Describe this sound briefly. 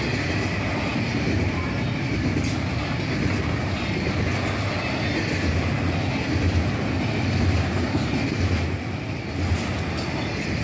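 Double-stack container freight train passing close by: a steady, loud rumble of well-car wheels running on the rails, with occasional sharp clicks.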